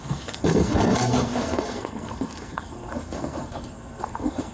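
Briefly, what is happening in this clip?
Cardboard box and packing pieces being lifted off and pulled away by hand.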